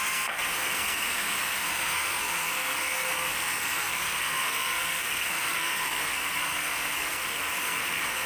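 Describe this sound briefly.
Large band sawmill running steadily, an even mechanical whirr with a hiss in the upper range.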